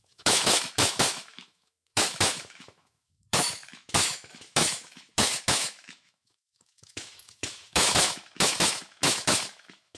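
Pistol shots fired in quick pairs during a timed practical shooting stage: close double shots in groups, separated by short pauses while the shooter moves between positions. There is a gap of about a second a little past the middle, then more rapid pairs of shots.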